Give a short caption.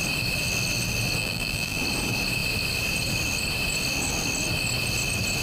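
Night insects, crickets among them, calling in a chorus of several steady high trills.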